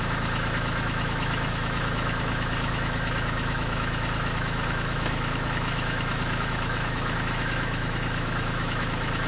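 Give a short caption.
Kubota diesel engine idling steadily, with no change in speed.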